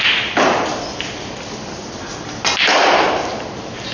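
Snooker balls being struck in a large hall: a knock as the cue hits the cue ball and the balls meet, then a louder thud about three seconds in as a ball hits a cushion, each with a brief ring in the room.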